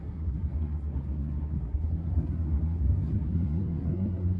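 Low engine rumble of a motor vehicle, growing louder to a peak about three seconds in and then easing off as it passes.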